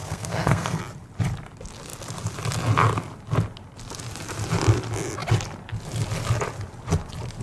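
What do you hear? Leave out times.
A hand pressing and squishing a slime packed with foam beads and clay pieces, giving irregular crunching and crackling in repeated swells, with a few sharp pops.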